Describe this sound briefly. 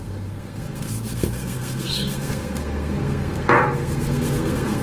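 Paper towel rubbing over a painted glass bottle, buffing the paint to a shine: a steady, dry rubbing broken by four sharp knocks.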